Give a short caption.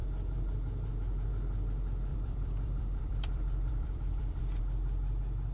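Truck engine heard from inside the cab.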